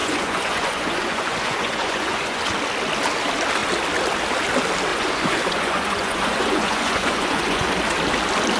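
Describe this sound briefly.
Shallow, rocky stream rushing steadily over stones and boulders.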